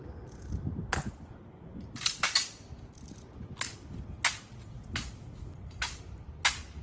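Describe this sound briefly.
Sharp clicks and slaps of an honor guard's rifle drill in the changing of the guard.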